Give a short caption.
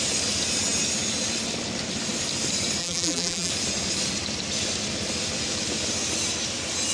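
Peanut chopping machine running: a steady, loud mechanical noise with a strong hiss on top as its roller cutters dice peanut kernels and the chopped pieces pour out of the discharge.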